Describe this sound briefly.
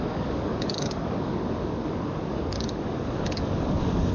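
Steady rushing noise of wind and surf at an ocean pier, broken by three short, high-pitched crackles.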